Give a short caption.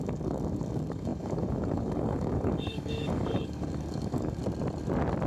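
A motorbike being ridden uphill, its engine running under steady wind and road noise. Short bursts of rapid beeping sound several times.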